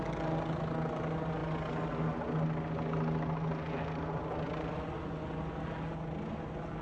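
Steady, loud engine drone with a constant low hum that holds throughout.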